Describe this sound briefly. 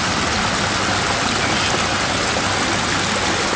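Steady rush of a stream flowing over rocks. A few short clicks stand out.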